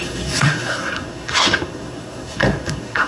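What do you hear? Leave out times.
Kitchen knife slicing peeled green tomatoes thin on a plastic cutting board: irregular sharp knocks of the blade against the board.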